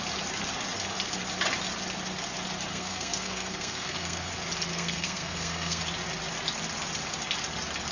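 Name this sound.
vehicle engine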